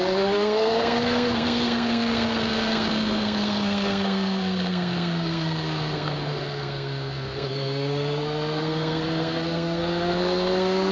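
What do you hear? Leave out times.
Sport motorcycle engine under way: its pitch climbs hard as the bike accelerates, eases off, climbs again.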